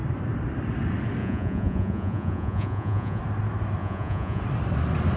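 Steady road traffic noise with a low engine hum, swelling slightly near the end as a vehicle comes closer.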